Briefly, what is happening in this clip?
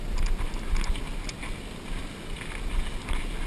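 Wind rumbling on the microphone of a camera mounted on a Fuji hardtail mountain bike descending a rocky dirt trail.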